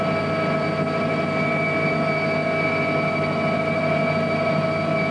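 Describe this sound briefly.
A steady mechanical drone with several unchanging whining tones over a low rumble.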